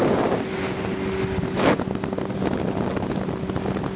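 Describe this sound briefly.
50 hp Johnson outboard motor running steadily at speed on a planing speedboat, its drone under heavy wind buffeting on the microphone and rushing spray.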